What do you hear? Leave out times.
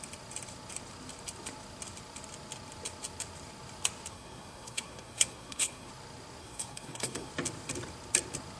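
Irregular light metallic clicks and ticks of a screwdriver tightening the terminal screws on a 15-amp duplex receptacle.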